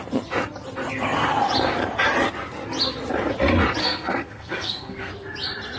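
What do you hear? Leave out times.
A group of Siberian huskies calling: many short high yips and whines follow one another and overlap.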